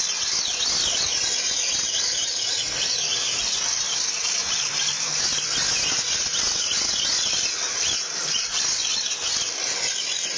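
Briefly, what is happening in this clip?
Radio-controlled TA01 drift car's electric motor and gear drive whining at high pitch, the whine gliding up and down as the throttle is worked, over the hiss of the small tyres sliding on rough tarmac.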